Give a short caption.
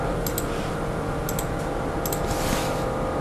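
Several faint, scattered computer-mouse clicks, with a few soft swishes, over a steady low hum.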